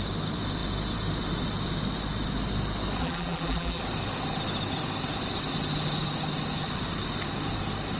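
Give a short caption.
A steady, high-pitched chorus of night insects chirring without a break, over a faint low hum.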